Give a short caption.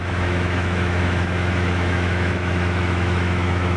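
Cessna 172's piston engine and propeller in flight, a loud steady drone heard inside the cabin.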